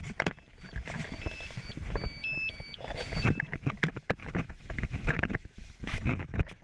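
Firefighters' turnout coats and gear brushing and knocking against a helmet-mounted camera as they crowd past each other, with repeated clatter and rustling.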